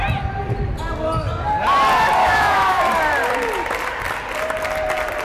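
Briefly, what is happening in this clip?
Basketball dribbled on a hardwood gym court during live play, mixed with the voices of players and spectators echoing in the large hall.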